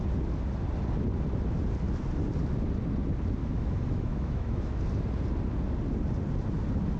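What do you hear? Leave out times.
Steady wind noise buffeting the microphone of a vehicle moving at highway speed, over a constant low rumble from the road.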